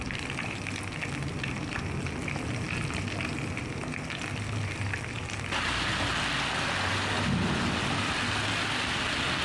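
Flour-coated chicken drumsticks deep-frying in hot oil in a pan: crackling with sharp pops at first, then about halfway through a sudden switch to a louder, dense, steady sizzle.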